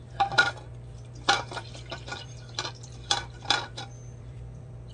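A utensil clinking against a food dish, about six short, sharp, irregular clinks, as dog food is being dished out.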